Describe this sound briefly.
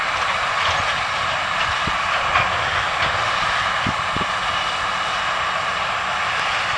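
Steady mechanical drone of silage-harvesting farm machinery running, with a few light knocks.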